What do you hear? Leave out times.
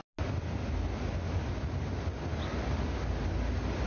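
Steady rush of running fountain water, with wind buffeting the microphone.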